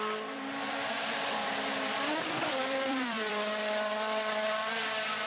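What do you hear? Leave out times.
Rally1 cars' turbocharged four-cylinder engines at high revs driving past one after another. The engine note repeatedly dips and climbs with each gear change and lift off the throttle.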